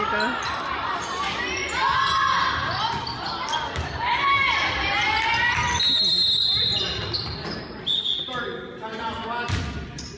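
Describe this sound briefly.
Basketball game in a gymnasium: a ball bouncing on the court amid players' and spectators' voices calling out and talking, with the hall's echo. A few brief high-pitched tones cut through.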